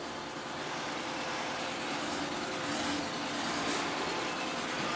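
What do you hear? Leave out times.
Forklift truck engine running steadily with a low hum as it carries a pallet load and sets it down into a vehicle.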